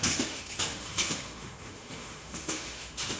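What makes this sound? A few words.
kick scooter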